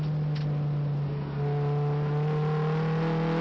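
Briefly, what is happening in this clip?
SEAT Cupra TCR race car's turbocharged four-cylinder engine at full racing effort, heard from inside the cockpit. Its pitch climbs steadily under acceleration and drops sharply at upshifts.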